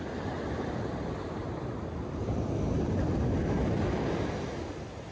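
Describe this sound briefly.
Sea waves surging and washing back.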